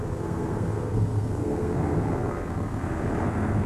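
A steady, even low hum made of several pitched lines, with a noisy haze above it.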